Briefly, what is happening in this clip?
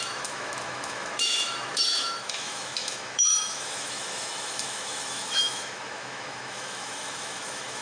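Blacksmith's hammer blows on red-hot steel at the anvil.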